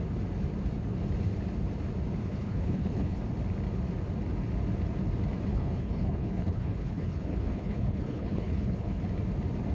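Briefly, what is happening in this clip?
Steady low road and engine rumble of a moving car, heard from inside the cabin.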